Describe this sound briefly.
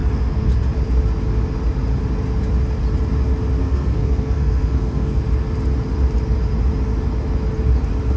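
Inside the cabin of an Airbus A220-300 taxiing after landing: its Pratt & Whitney PW1500G geared turbofans run at low power, a steady drone with a constant mid-pitched hum over a deep, even rumble.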